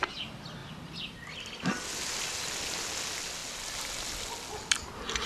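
A wooden spoon knocks against a wide metal pan of frying lamb and potatoes as it is stirred. From about one and a half seconds in comes a steady sizzle, with a sharp click near the end.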